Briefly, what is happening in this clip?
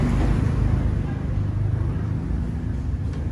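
Street traffic, mostly motorbikes.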